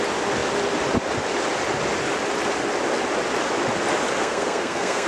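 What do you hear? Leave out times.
Steady rushing noise of wind on the microphone and water aboard a river boat under way.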